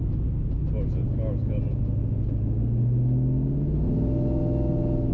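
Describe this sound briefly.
Boosted Ford Mustang Mach 1 V8 heard from inside the cabin, cruising steadily.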